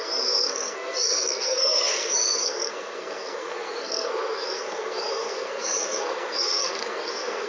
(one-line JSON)
{"title": "Tierney Rd, Streatham Hill, London, UK - Swifts over Streatham - Tierney Road", "date": "2019-07-04 21:00:00", "description": "Recorded with a parabolic microphone, swifts flying over Tierney Road, London", "latitude": "51.44", "longitude": "-0.13", "altitude": "53", "timezone": "Europe/London"}